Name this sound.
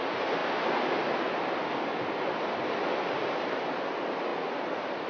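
ocean waves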